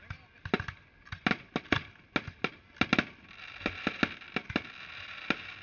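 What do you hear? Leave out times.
Fireworks show: aerial shells bursting in a rapid, irregular series of sharp bangs. Two stretches of steady hiss come from ground fountains burning.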